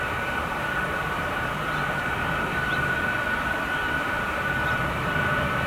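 Boeing C-17 Globemaster III's four Pratt & Whitney F117 turbofans running at low thrust as it lines up for take-off: a steady high whine over a low rumble.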